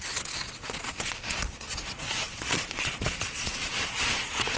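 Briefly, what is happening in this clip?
A kitten batting and biting a piece of stiff plastic shirt-collar packaging: irregular crackles and sharp clicks.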